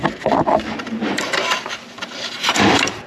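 Small clicks and knocks of wire connectors being worked off a terminal block, with a short rustle near the end.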